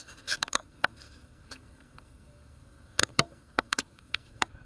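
Scattered sharp clicks and taps, in a cluster about a second in and another from about three to four and a half seconds in: handling noise of a caught pejerrey and its fishing line and rig held close to the microphone.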